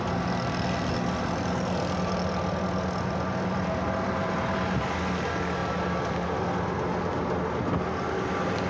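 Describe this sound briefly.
Motorised tricycle (auto-rickshaw) engine running steadily on the move, heard from inside its open passenger cabin, its pitch drifting a little with speed.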